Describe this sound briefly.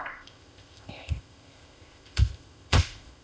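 Wire potato masher being slammed down onto tomato and egg on a plastic cutting board.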